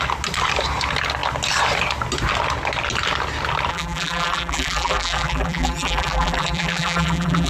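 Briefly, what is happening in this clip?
A cooking utensil stirring shrimp, mussels and squid in a pan, with irregular scraping and clinking against the metal and the shells, over a steady low hum.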